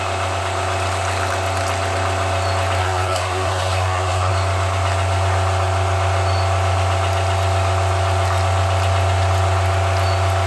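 A steady, unchanging low mechanical hum, as from a small motor running.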